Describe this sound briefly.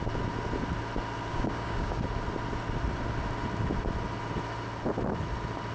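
A drilling rig's engine idling steadily in the background.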